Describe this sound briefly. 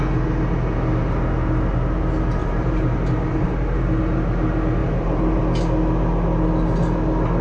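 Steady hum of a ship's engine-room machinery, made up of several steady low tones.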